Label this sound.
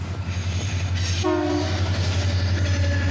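freight train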